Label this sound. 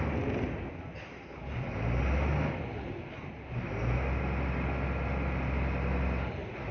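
boat engine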